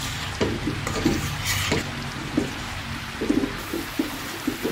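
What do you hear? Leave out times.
Wire whisk stirring thickening chocolate mochi batter in a stainless steel pot, giving irregular soft knocks and scrapes against the pot's sides and base as the batter cooks into a stiff dough.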